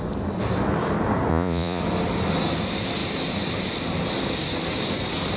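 Oxy-acetylene cutting torch burning with a steady rushing noise. About one and a half seconds in, the oxygen is opened and a loud high hiss joins as the sooty acetylene flame is adjusted into a blue heating flame.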